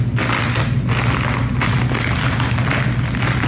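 Packaging crinkling and rustling in irregular bursts as it is handled, over a steady low hum.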